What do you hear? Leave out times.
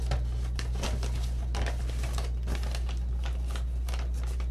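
Irregular clicking and crinkling as toy parts and packaging are handled, over a steady low electrical hum.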